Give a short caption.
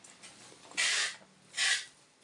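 Rustling and rubbing as handbags are pulled out and handled, in about eight short, irregular bursts.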